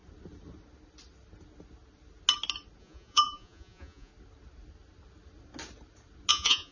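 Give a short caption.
Metal spoon clinking against the rim of a ceramic bowl while scooping syrup, about five short ringing clinks, some in quick pairs.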